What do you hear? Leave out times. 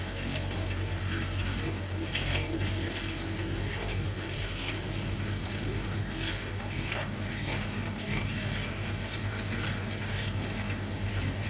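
The diesel engine of a Mertz 3250 floater idling steadily, heard from inside its cab, with scattered light clicks and rattles.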